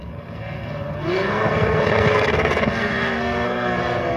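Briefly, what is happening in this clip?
Porsche 911 GT3 Cup race cars' flat-six engines driving past.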